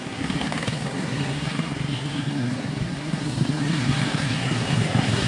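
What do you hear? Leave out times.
Small motorcycles and scooters riding past in a convoy, their engines running steadily.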